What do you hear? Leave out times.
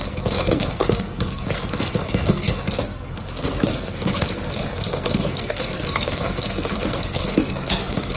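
Wire balloon whisk beating a creamed butter, sugar and egg-yolk mixture in a stainless steel bowl: a quick, steady run of scraping and clicking as the wires strike the bowl. This is the creaming stage, beating the batter until it turns paler.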